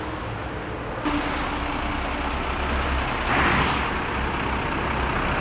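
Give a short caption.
Heavy motorway traffic passing close by, cars and lorries: a loud rush of tyre and engine noise that swells and fades as each vehicle goes past.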